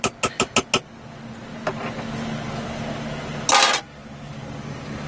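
Fork beating egg, water and powdered milk in an enamel mug: quick metal clinks, about six a second, for the first second. Then a low steady hum, and a short loud rattle near four seconds in.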